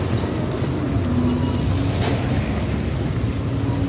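Street background: a steady low hum like a motor vehicle engine running nearby, with faint voices.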